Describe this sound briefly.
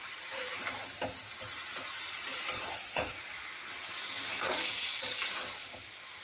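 Boiled jackfruit pieces sizzling in fried masala in a metal kadai as they are turned over and coated with a metal spatula, which scrapes and clicks against the pan now and then.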